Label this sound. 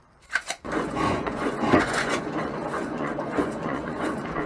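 metal scraping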